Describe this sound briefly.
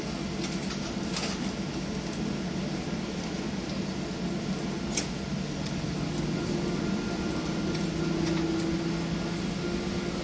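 Cabin noise of a Boeing 737-800 taxiing after landing: the CFM56 jet engines run at idle with a steady low hum whose pitch drifts slightly, with a few brief clicks.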